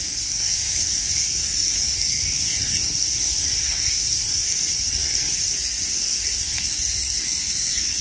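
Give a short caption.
Insects chirring in a steady, high-pitched outdoor chorus, over a low, even rumble.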